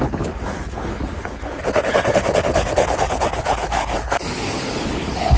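A wet, soapy rubber car floor mat being scrubbed with a sponge and a stiff bristle brush, in quick repeated back-and-forth strokes.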